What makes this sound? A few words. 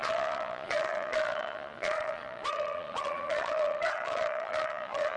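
dog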